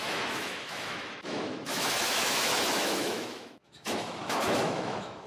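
A rapid string of gunshots echoing in an indoor shooting range. The shots come so close together that they run into one another, with a brief break about three and a half seconds in.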